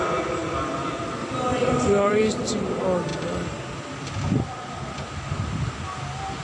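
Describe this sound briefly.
Steady hum and low murmur of a crowded church hall.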